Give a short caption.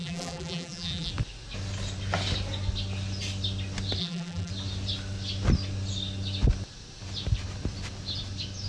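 Forest birds chirping in short, repeated calls, over a faint steady high whine.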